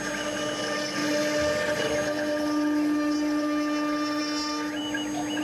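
CNC router spindle whining steadily while a small cutter carves a relief into a firewood log, over the noise of the bit chewing through wood. The pitch steps up slightly near the end.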